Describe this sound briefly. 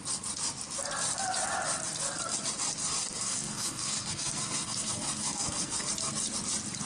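A sponge rubbing in quick scratchy strokes over a small turtle's hard shell, with running water splashing over the shell and onto tiles.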